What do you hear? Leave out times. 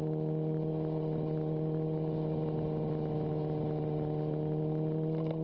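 Motorcycle engine heard close up while riding.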